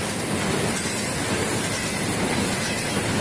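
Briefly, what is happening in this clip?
Automatic wire mesh welding machine running: a loud, steady mechanical noise from the machine as it resistance-welds the cross wires and feeds the mesh, with a steady high tone running through it.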